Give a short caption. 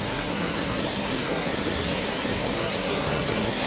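Heavy hurricane-driven surf breaking and washing around the wooden pilings of a fishing pier, a steady, dense rush of water without let-up.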